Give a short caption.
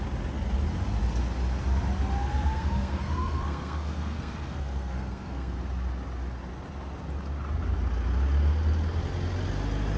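A motor vehicle's engine running, a heavy low rumble that grows louder, eases off and swells again.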